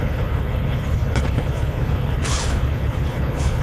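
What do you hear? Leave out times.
Impact wrench hammering on the driveline bolts to drop the driveshaft.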